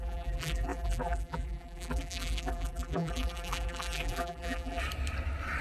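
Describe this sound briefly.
A kitchen knife scraping and slicing along raw fish fillets on a wooden cutting board, with the plastic over a work glove crinkling as the hand holds the fish. A few sharp knocks of the blade on the board.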